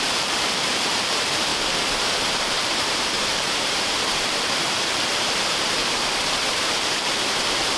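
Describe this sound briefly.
Waterfall: a steady, loud rush of water pouring down over rocks, unchanging throughout.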